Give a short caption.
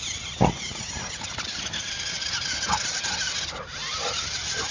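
Electric motor of a radio-controlled monster truck whining high as it revs up and down, with a few short sharp squeaks over it.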